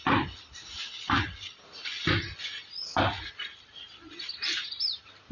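Four dull thumps about a second apart, then a single short bird chirp near the end.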